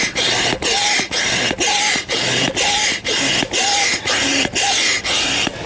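Dual-action manual hand pump inflating an air tent's beams: a rush of air on every up and every down stroke, about two strokes a second, with a short squeak on some strokes.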